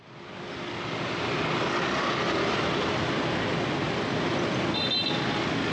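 City street traffic: a steady noise of cars and motorbikes going by, fading in at the start, with one short, high vehicle-horn beep about five seconds in.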